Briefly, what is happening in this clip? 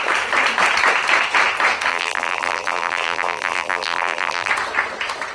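Audience applause, many people clapping, at the close of a lecture.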